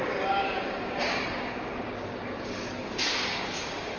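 Sandwich panel forming line running at its saw cutting station: a steady mechanical hum, with two brief rushes of noise about a second in and again past three seconds.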